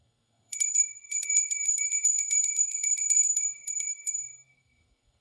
Es la típica campanilla que podemos utilizar para llamar a comer.
Typical bell that can be used for many occasions.
Campana, Ring, Small, bell, Campanilla